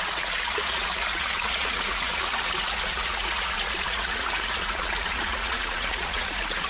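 Stream running steadily: a constant rush of running water with no pauses or changes.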